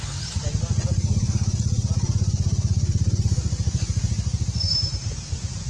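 An engine running, heard as a low, rapid, even pulsing that swells about a second in and eases after about three and a half seconds.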